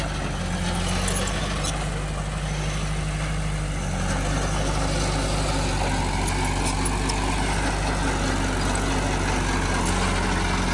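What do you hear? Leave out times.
Heavy diesel engine of earthmoving machinery running loudly and continuously, its pitch stepping up and down several times as the throttle and load change.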